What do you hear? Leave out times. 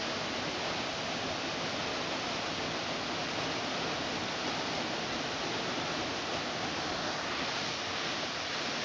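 Waterfall pouring into a rocky pool: a steady, unbroken rush of falling water.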